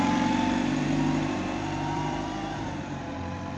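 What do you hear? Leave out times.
Alexander Dennis Enviro200 single-decker bus pulling away and driving off.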